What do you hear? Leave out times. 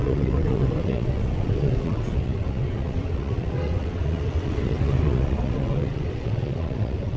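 Steady road-traffic noise with indistinct voices mixed in.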